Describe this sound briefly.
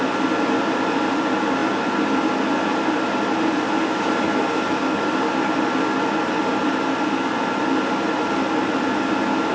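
Steady electrical hum and hiss from a plugged-in electric guitar rig idling, with several constant hum tones and no notes sounding.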